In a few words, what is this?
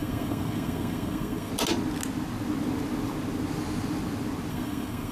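insulation blower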